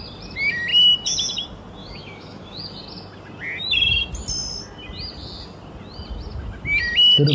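Small birds chirping, a busy run of short rising notes repeated again and again, loudest about a second in. A man's voice comes back near the end.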